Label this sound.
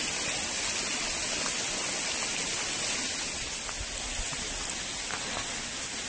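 waterfall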